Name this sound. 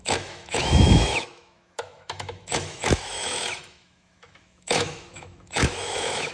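power driver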